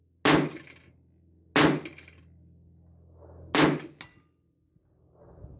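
AR-15-style rifle firing three shots, about a second and a half and then two seconds apart, each with a short ringing tail.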